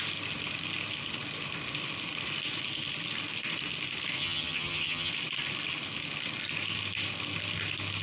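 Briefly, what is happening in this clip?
A large pot of fish soup boiling hard, a steady seething, bubbling hiss, with a steady low hum underneath.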